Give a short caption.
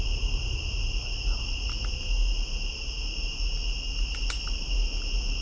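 Night chorus of crickets and other insects: a steady, high-pitched trilling in several layers.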